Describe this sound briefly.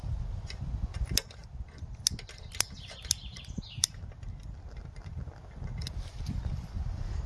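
Light metal clicks and clinks as a folding BCB stove is handled and a metal camping kettle is set on it, over a steady low rumble.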